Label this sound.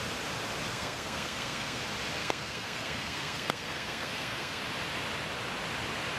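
creek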